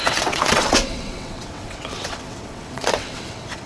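Pages of a ring-binder stamp album being flipped by hand: a burst of rustling and flapping paper and plastic sheets for about the first second, then quieter handling with one sharp tap about three seconds in.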